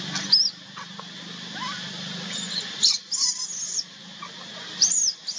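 Infant macaque crying: shrill, high-pitched screams that arch up and down in pitch, in three spells, the first about half a second in and the others in the second half.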